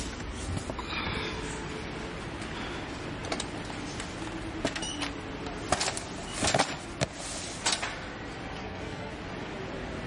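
Wire shopping cart rolling over a hard store floor, a steady rumble with the basket rattling. A few sharp knocks break in, the loudest about six and a half seconds in.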